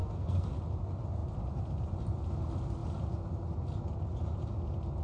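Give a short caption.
Scania K230UB Omnilink bus driving, heard from inside the saloon: its Scania DC09 9.0-litre five-cylinder diesel gives a steady low drone. Whining tones from the ZF Ecomat 5-speed automatic gearbox rise and fall several times as the bus accelerates and changes gear, with light rattles and creaks from the interior.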